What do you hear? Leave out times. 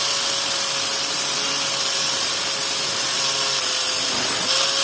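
A few light clicks.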